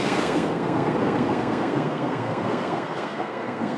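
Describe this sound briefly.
JR 373 series electric express train passing.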